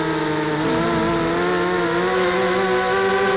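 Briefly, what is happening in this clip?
Brushless motors and 5-inch props of a small FPV quadcopter (Tiger 1806 2300KV motors, Gemfan 5x3 props), heard from its onboard action camera. They make a steady multi-tone buzzing whine whose pitches waver up and down together as the throttle changes.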